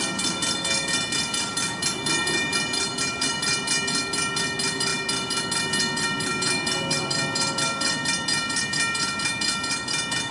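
Railroad grade-crossing bell ringing in a fast, even rhythm over the low rumble of an approaching GP40FH-2 diesel commuter train. A train horn starts sounding near the end.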